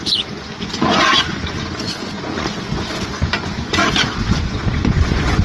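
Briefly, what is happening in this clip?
Pieces of bosraq dough frying in oil in a metal pot, stirred with a slotted metal spoon: scattered crackles, scrapes and clinks.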